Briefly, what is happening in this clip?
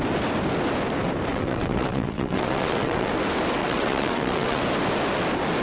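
Loud, steady rush of wind buffeting the microphone over breaking surf.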